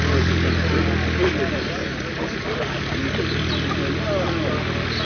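A propeller aircraft's engine running steadily, a low hum that fades shortly before the end, with people chatting in the background.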